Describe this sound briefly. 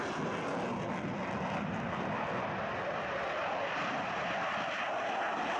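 General Dynamics F-16 Fighting Falcon fighter jets taking off at full power: a loud, steady jet roar.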